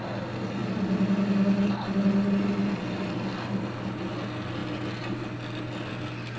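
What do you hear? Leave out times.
Metal lathe spindle running while a twist drill in the tailstock chuck drills into the spinning workpiece.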